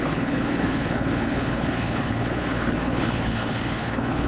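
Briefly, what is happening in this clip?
2016 John Deere 2025R compact tractor's three-cylinder diesel engine running steadily while its front loader lifts and moves a bucket of dirt.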